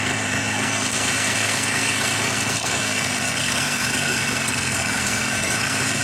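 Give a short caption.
Jawa motorcycle's two-stroke engine running steadily at idle.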